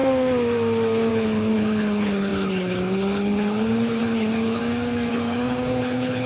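Stunt motorcycle's engine held at high revs, its pitch sagging about halfway through and climbing back, with the rear tyre skidding on the asphalt.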